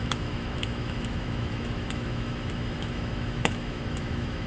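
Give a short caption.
Wood fire of teepee-stacked firewood burning in a firepit, crackling steadily with irregular sharp snaps and pops, a few of them much louder than the rest.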